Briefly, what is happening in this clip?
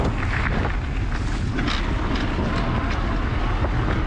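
Wind rumbling over a camera microphone on a moving mountain bike, a steady low roar from the ride along a dirt singletrack. Scattered clicks and rattles from the bike jolting over bumps.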